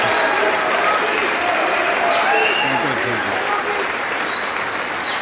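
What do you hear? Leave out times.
A large audience giving a standing ovation.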